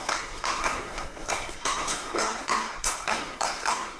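A pony's hooves clip-clopping on a paved stable floor at a walk as it is led, about three knocks a second.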